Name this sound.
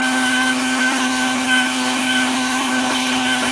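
vacuum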